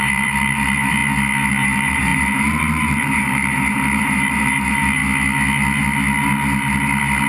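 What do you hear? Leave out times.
Electric motors and propellers of a tricopter, heard from its onboard GoPro, buzzing steadily in flight with a high whine.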